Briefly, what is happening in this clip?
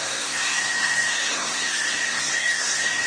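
Handheld hair dryer blowing steadily, a constant rush of air with a thin high whine from its motor.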